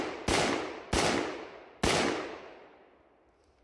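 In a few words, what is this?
rifle gunshot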